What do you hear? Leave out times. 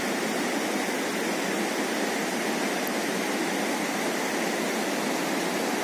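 Steady rushing of running water, even and unbroken.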